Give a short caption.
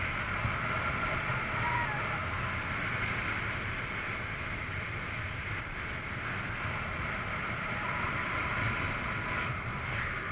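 Steady rush of airflow over the microphone of a paraglider in flight, a constant low rumble with a hissing band above it.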